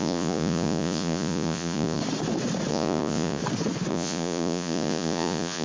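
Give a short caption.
Boeing 787-8's jet engines running at taxi thrust: a loud, steady rushing noise as the airliner taxis onto the runway.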